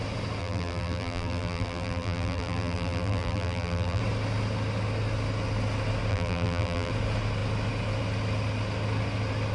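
Diesel engines of a JCB 3DX backhoe loader and a Mahindra tractor running steadily together, a continuous low drone with a strong hum.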